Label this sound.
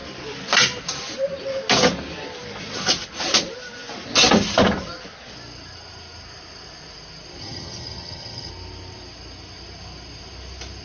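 knocks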